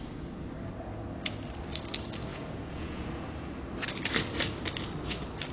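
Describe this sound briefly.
Small plastic construction-kit parts and their bolts clicking and clattering as they are handled and fastened together: a few scattered clicks.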